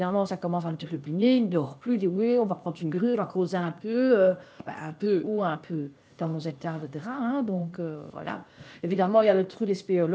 Mont-Saint-Guibert, Belgique - Fort Saint-Héribert
Fragment of an interview of Françoise Legros. Her father bought a forest and he acquired almost unexpectedly a massive undeground fortification. She explains what the foundation do, in aim to renovate this old place.